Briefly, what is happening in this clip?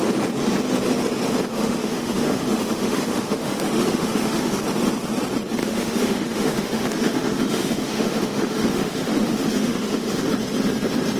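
Steady running noise of a moving passenger train, heard from inside the carriage through an open or rattling window.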